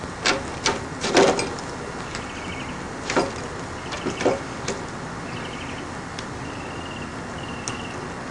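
Burned automotive carpet and its wiring loom handled and pulled up off a wooden board: a handful of sharp knocks and crackles in the first five seconds, the loudest about one and a half seconds in, as the melted carpet comes away from the loom.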